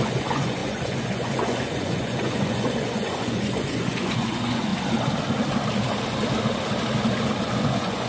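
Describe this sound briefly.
Shallow stream water running and trickling steadily through a narrow muddy channel, with a few faint knocks.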